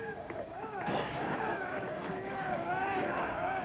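Several men's voices shouting over one another in a physical struggle, with no clear words, all through the few seconds.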